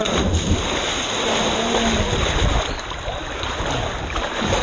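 Water rushing and splashing in a canyon stream, a steady noisy wash.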